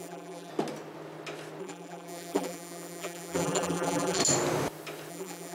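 A clock ticking slowly and evenly, with a louder tick about every two seconds, over a faint steady hum. Near the middle there is a brief rush of noise with one sharp click.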